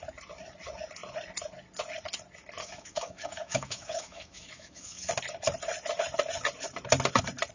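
Wire whisk beating thick flour-and-milk batter in a plastic bowl: rapid, irregular clicking and scraping of the tines against the bowl, louder from about halfway through. A steady mid-pitched tone runs underneath.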